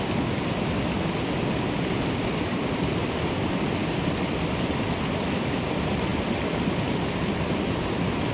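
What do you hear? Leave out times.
Rushing mountain creek water, a loud, steady wash of noise with no distinct strokes.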